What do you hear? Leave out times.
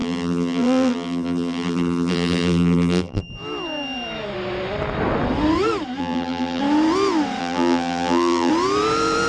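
A racing quadcopter's brushless motors and three-blade propellers whine as the pilot works the throttle, the pitch swinging up and down.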